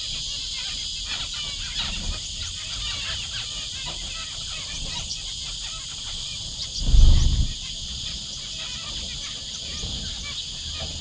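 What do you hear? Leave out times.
Gouldian finches giving many short, soft chirping calls over a steady high hiss of insects. A few low thumps come through.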